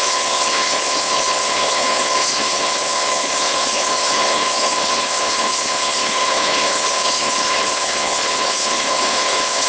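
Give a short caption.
Electric pressure washer running with a wet sandblasting nozzle, blasting a water-and-sand jet onto a rusty metal drum. The result is a loud, constant hiss with a steady whine from the machine underneath.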